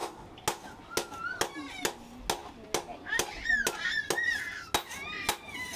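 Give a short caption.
Hand hammer forging a red-hot steel sword blade, cut from a motorcycle disc brake rotor, on a small post anvil.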